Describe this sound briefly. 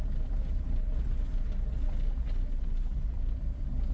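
Steady low rumble of a car rolling slowly over a cobblestone street: tyres and engine heard from inside the vehicle.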